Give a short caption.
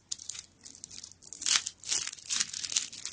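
A small lollipop's wrapper being crinkled and torn off by hand.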